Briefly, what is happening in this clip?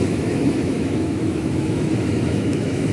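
KRL Commuter Line electric train running past close by, with a steady low rumble.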